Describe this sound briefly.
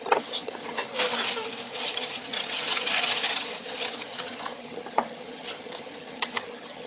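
Metal spoon scraping and clinking against a ceramic mixing bowl as thick brownie batter is stirred.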